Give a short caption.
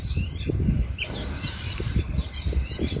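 Hands scraping and pressing loose, dry soil around a transplanted seedling, close by: an irregular run of crunching and rustling that comes and goes.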